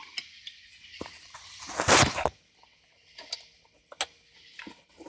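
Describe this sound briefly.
Irregular metallic clicks and clinks of a hand wrench or socket working the bolts of an engine's oil pickup tube.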